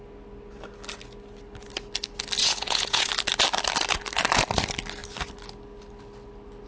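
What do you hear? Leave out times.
A Magic.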